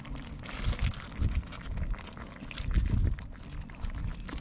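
Wind buffeting the microphone in uneven gusts, loudest about three seconds in, with scattered light clicks and knocks as vegetables are tipped into a cast-iron potjie pot.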